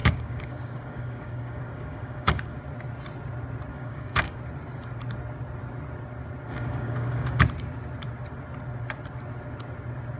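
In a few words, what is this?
utility knife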